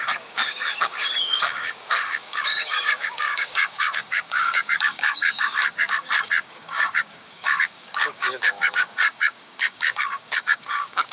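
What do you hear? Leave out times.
A crowded flock of ducks and American coots (mud hens) calling at close range, many short calls overlapping without a break.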